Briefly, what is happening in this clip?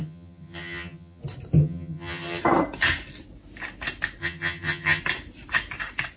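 Workshop handling noise as a PVC-pipe coil former is turned and worked on a wooden table.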